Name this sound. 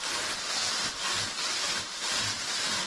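scraping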